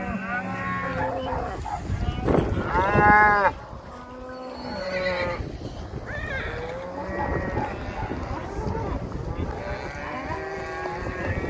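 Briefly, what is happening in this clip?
A herd of beef cattle mooing and bawling as they are driven along, many overlapping calls one after another.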